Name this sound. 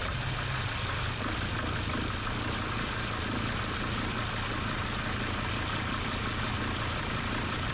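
diesel engine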